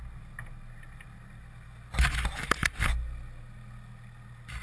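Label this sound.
handling noise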